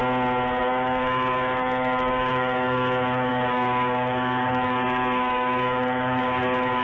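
Motorboat engine running steadily at an even pitch, cutting off abruptly near the end.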